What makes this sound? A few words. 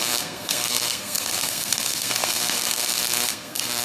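hiss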